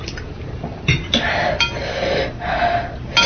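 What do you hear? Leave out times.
Metal fork clinking and scraping against a glass baking dish while it stirs and twirls instant noodles, with scattered sharp clicks.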